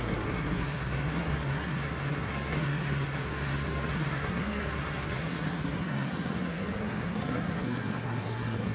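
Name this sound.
truck engine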